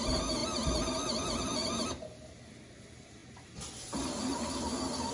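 Mini portable washing machine's motor running a wash with a steady, wavering whine. It stops about two seconds in and starts again about a second and a half later.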